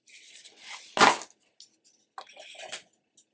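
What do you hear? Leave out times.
Sheet of paper stock being handled and laid flat on a cutting mat.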